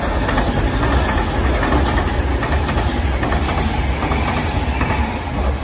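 Tobu Railway 200-series-type limited express electric train running past at speed: a steady rumble of wheels on rails with a rush of noise, easing a little near the end.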